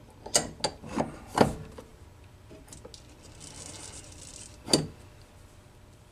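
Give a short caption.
Hand threading a brass fitting with a pipe-thread die in a die stock: irregular metallic clicks and clinks from the die stock, chuck and wrench, with short spells of scraping as the die cuts.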